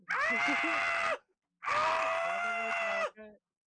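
A man's voice screaming twice in excitement, two long, loud, high-held screams with a short break between them, the second a little longer.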